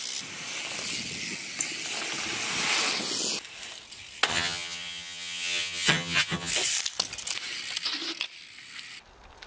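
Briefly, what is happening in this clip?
BMX riding sounds.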